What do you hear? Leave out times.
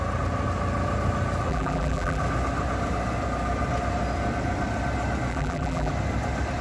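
Engine of a three-wheeled auto-rickshaw running steadily while under way, heard from inside its open cabin, with road and wind noise mixed in.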